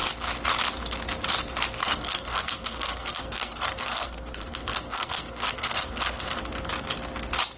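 A plastic 5x5 Rubik's-style cube having its layers turned rapidly by hand: a quick, uneven run of clicks and clacks as the slices snap round.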